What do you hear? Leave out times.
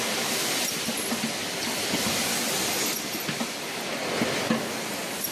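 Semi-automatic riveting machine with an indexing table running.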